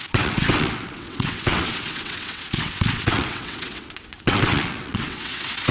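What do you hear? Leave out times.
Aerial fireworks display.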